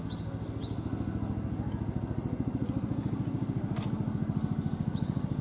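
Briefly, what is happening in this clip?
A small engine runs steadily with a fast low throb.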